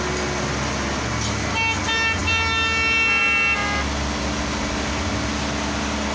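A vehicle horn honks about one and a half seconds in: two short blasts, then one held for over a second. Under it a motor vehicle engine runs steadily.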